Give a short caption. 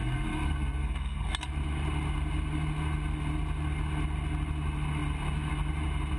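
ATV engine running steadily as the quad rides a muddy forest trail, its revs rising and easing slightly now and then.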